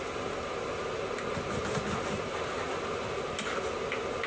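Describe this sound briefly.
A spoon stirring thick curry in a shallow frying pan, giving scattered light clicks and scrapes against the metal over a steady background hum.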